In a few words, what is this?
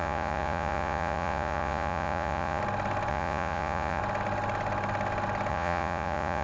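machine hum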